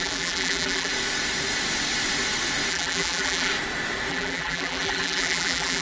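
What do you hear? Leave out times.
Hot air rework station blowing a steady hiss of hot air onto the board to reflow the solder under a small surface-mount temperature sensor.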